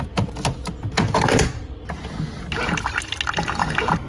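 Pod coffee brewer: the lid is clacked shut over a K-cup pod with a few knocks, loudest about one and a half seconds in. From about two and a half seconds in, a thin stream of brewed coffee pours into a mug.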